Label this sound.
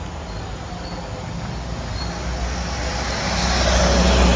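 motor vehicle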